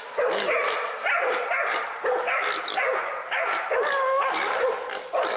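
Several young dogs baying a wild hog: rapid, overlapping barks with no break, the dogs holding the hog at bay.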